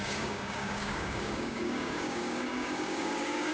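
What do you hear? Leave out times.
Single-seater racing car engine at high revs, heard from on board.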